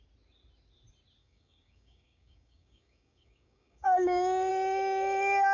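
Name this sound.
chanting voice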